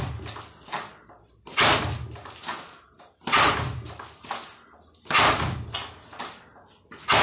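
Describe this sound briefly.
Fist striking a spring-mounted wooden makiwara with lead-hand jabs (kizami zuki).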